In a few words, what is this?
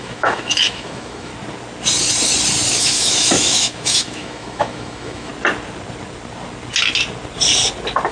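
spray can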